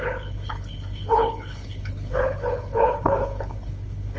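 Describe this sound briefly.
Puppy yipping and whining in short, high-pitched calls that come in bunches with brief pauses between them.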